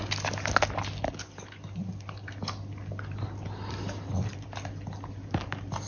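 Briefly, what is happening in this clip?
A small dog crunching dry kibble from a metal bowl, with a run of quick crunches and clicks.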